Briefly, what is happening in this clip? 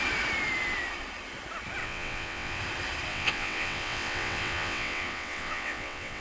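Steady wind rumbling on the action camera's microphone in flight under a tandem paraglider, with a faint high wavering tone rising and falling above it.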